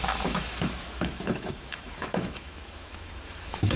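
Irregular light taps and knocks, about ten of them, from handling around the car's rear hatch and cargo-area trim. The loudest come a little past the middle and just before the end.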